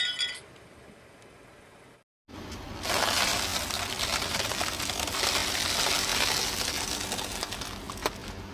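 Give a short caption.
A car tyre rolling over Kinder Surprise eggs on a paper plate.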